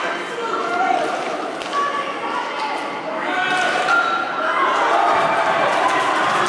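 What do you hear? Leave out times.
Live rink sound of an inline roller hockey game in a reverberant hall.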